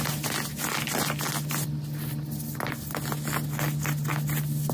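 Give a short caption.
Dried baking soda starfish shapes being crushed and crumbled between the fingers: a dense run of small dry crunches and crackles, with powder crumbling away. A steady low hum lies underneath.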